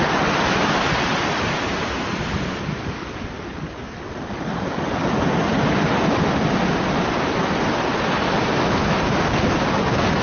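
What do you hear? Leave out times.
Surf breaking and washing up a sandy beach, a steady rush of water that swells and fades in slow surges, with wind buffeting the microphone.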